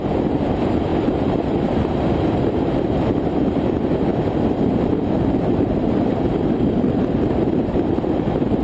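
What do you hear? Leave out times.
Steady, muffled rush of wind and road noise from a BMW cruising at highway speed, picked up by a camera mounted outside the car over its bonnet.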